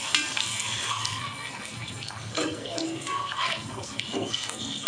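Grated-potato rösti patties sizzling and crackling in shallow oil in a non-stick pan, with a few scrapes and taps of a perforated metal spatula as the patties are turned; the sharpest tap comes near the end.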